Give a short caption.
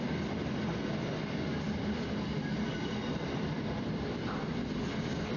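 Container wagons of an intermodal freight train rolling past at close range: a steady loud rumble of steel wheels on the rails, with clicks and clacks as the wheels cross rail joints.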